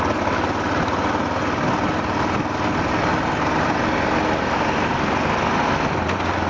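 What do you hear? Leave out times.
Small motorcycle engine running steadily under way, with road noise.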